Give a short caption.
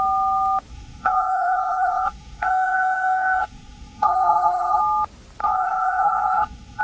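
Touch-tone (DTMF) telephone keypad tones dialing 1-2-3-4-5-6-7-8-9-0-#, each key a two-pitch beep.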